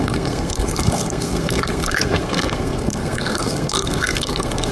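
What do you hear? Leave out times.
Close-miked mouth chewing soft, sticky-chewy Malang Cow milk candy: irregular wet, sticky clicks and smacks.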